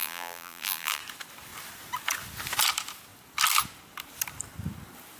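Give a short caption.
Footsteps crunching in snow.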